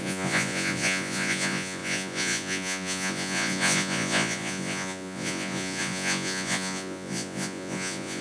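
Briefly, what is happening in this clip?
A tiny plastic spoon scraping and clicking rapidly against a small plastic tray as ketchup powder and water are stirred into a sauce.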